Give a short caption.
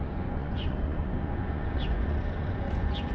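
Harbour ambience: a steady low rumble with no clear source.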